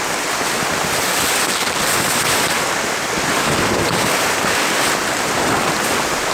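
Steady rushing outdoor noise with the rustle of a ground tent's fabric as it collapses, and footsteps crunching through dry leaves. A single sharp crunch about four seconds in is the loudest sound.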